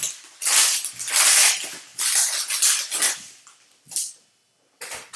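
Foil wrapper of a Bowman Draft Super Jumbo trading-card pack crinkling and tearing as it is ripped open by hand, in a run of rustling bursts over about four seconds. Two brief rustles follow near the end.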